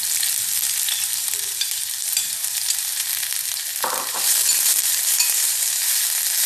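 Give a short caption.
Food frying in hot oil in a pot: a steady sizzle with scattered clicks and knocks of a utensil stirring against the pot.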